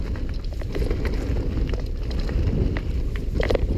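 Wind rushing over the camera microphone as a Jamis Defcon full-suspension mountain bike rolls down a dirt trail, with scattered clicks and rattles from the tyres and bike and one louder knock near the end.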